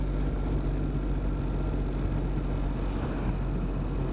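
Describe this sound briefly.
Diesel motorcycle engine running under way, heard from on board.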